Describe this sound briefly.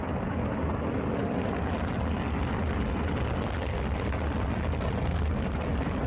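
Rocket launch rumble: a dense, crackling roar with a deep low end that builds gradually and stays loud, with no single sharp boom.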